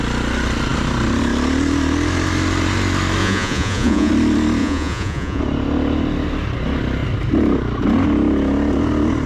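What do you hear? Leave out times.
KTM enduro dirt bike engine running under way, heard close up from the rider's own bike, the revs rising and falling with the throttle, with a few brief surges and dips.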